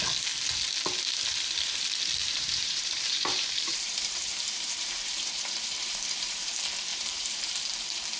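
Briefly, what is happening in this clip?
Sliced bell peppers and onion sizzling in a frying pan, with light clicks of the utensil against the pan as they are stirred.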